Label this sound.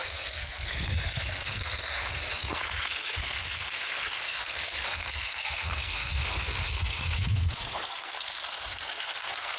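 water spout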